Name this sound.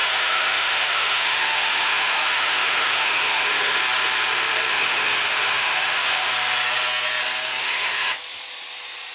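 angle grinder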